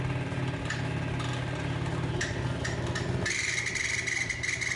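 Scooter engine idling, with a few short high chirps and, about three seconds in, a high squeal lasting about a second and a half. This is the squeak that came up only in damp weather, which the owner suspects comes from the variator case: the clutch, variator or drive belt.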